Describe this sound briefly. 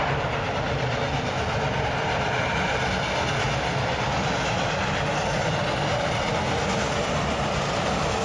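Denver and Rio Grande Western narrow-gauge K-28 steam locomotives 473 and mid-train helper 476 working a train, their exhaust and running noise steady and loud over the rush of river rapids.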